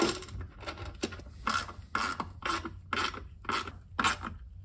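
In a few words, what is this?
ratchet wrench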